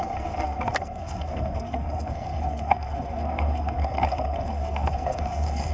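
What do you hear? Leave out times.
A vehicle riding along a rough dirt trail: a steady drone with frequent rattles and knocks from the bumps, and a low rumble of wind on the microphone.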